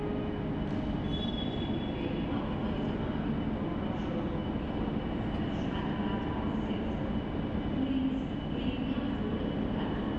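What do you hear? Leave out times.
Ex-ČD class 750 'Goggle' diesel locomotive idling at a standstill.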